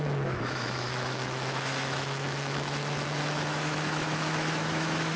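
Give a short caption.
A thump.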